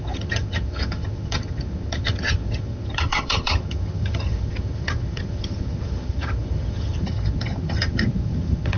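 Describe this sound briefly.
A small metal tool scraping and prying pressed eyeshadow out of plastic palette pans and a powder pot, with many sharp clicks and taps of metal on plastic.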